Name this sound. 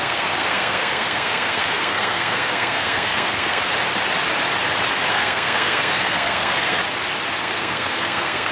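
rain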